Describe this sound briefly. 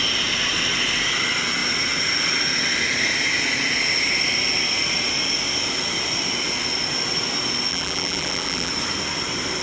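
Steady machinery noise of a large PVC pipe extrusion line running: pumps and motors making an even rushing din with a steady high-pitched whine on top.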